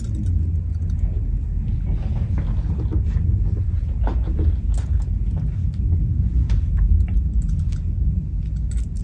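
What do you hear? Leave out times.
Hair-cutting shears snipping repeatedly and irregularly as a fringe is point-cut into the hair ends.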